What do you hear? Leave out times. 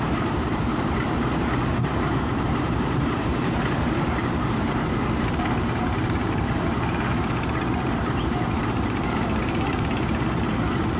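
An EMD G12 diesel locomotive's twelve-cylinder two-stroke engine running as it moves along the rails, with a steady rumble and some wheel clatter.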